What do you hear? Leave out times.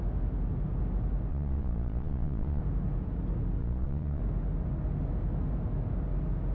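Steady low rumble of a car ferry's engines running under way, heard on its open vehicle deck.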